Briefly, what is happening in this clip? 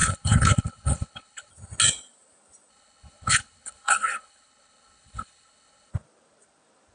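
Hands handling a plastic sheet on a tabletop: short crinkles and rustles mixed with light knocks, coming in scattered bursts with quiet gaps between.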